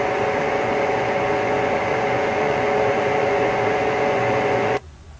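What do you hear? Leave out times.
A steady droning hum with hissing static and a few held tones, the eerie ambience of an analog-horror soundtrack.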